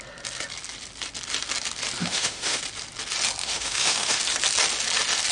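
Plastic bubble wrap crinkling and rustling as it is handled and unwrapped, louder in the second half.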